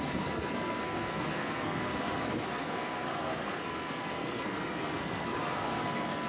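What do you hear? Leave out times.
Steady helicopter noise heard from inside the cabin by the open door during a rescue hoist, an even rushing sound with a thin constant tone running through it.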